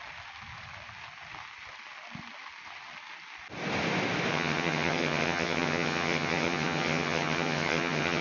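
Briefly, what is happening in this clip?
Rapti River in flood.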